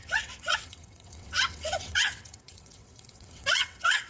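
Repeated high animal calls, each sliding sharply down in pitch, coming in groups of three about every two seconds, over the faint trickle of a running outdoor tap.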